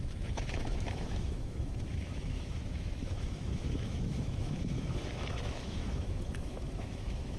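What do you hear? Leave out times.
Wind buffeting the microphone as a mountain bike rolls fast downhill on a dirt singletrack, with a steady tyre rumble and a few brief knocks from the bike going over bumps.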